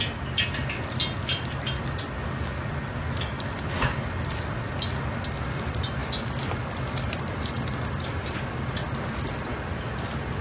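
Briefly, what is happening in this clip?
Steady rush of a gas wok burner.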